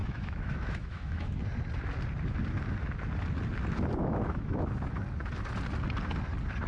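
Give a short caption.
Wind buffeting a helmet-mounted action camera's microphone during a fast mountain bike descent, with the tyres crunching over loose rock and gravel and a steady string of knocks as the bike hits bumps.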